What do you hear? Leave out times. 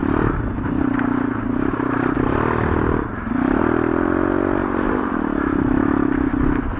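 MRF 140 RC pit bike's single-cylinder four-stroke engine revving up and down while ridden on slippery snow, its pitch rising and falling several times. The bike's frame and plastics rattle over the bumps.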